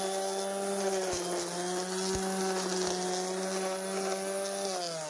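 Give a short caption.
Einhell electric string trimmer running at full speed, its motor whine dipping in pitch now and then as the nylon line cuts through long grass and weeds, with a few sharp ticks from the line striking stems.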